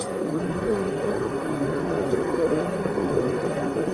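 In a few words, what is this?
anvil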